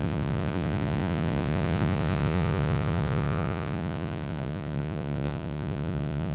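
Ford light-limited turbocharged pulling tractor engine idling steadily, a deep even rumble, while hooked to the sled. A rushing hiss swells briefly in the middle.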